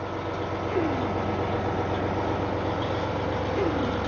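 Heavy diesel engine of an MCI 102-DL3 coach, a Detroit Diesel Series 60, idling with a steady low hum, heard from inside the passenger cabin. Two short falling squeaks come through, one about a second in and one near the end.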